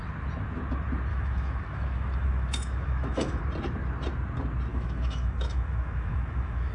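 Steady low outdoor rumble with a handful of faint, scattered light clicks and knocks.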